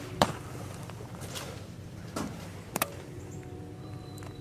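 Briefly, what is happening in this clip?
Elite Pulse compound bow shot at a deer: several sharp cracks.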